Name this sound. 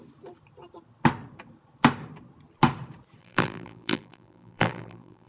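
cake pan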